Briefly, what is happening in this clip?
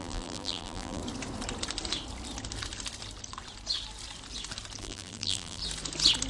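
Common starling bathing in a garden bird bath, splashing the water with its wings, over the steady trickle of a small bubbling fountain.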